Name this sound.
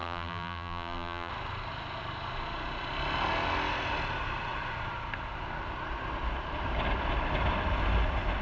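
motorcycle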